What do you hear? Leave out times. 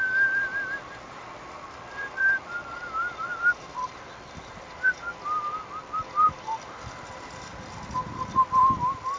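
Whistling in short, wavering phrases of a tune, several times over.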